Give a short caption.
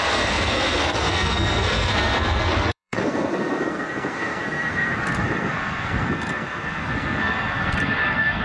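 Boeing 747-400 jet engines at takeoff power: a loud roar with a high whine that falls slightly.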